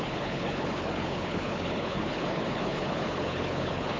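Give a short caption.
A diesel engine runs steadily at idle: a constant low hum under an even rushing noise, unchanging throughout.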